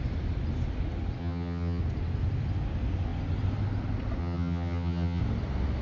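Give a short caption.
City street traffic: a steady low rumble of cars driving past.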